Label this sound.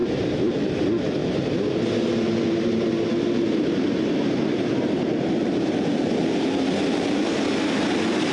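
motocross bikes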